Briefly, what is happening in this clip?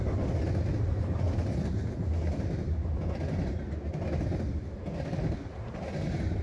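Freight cars of a mixed train (covered hoppers and tank cars) rolling past: a steady, loud rumble of steel wheels on rail, with repeated clacks as the wheels cross the rail joints.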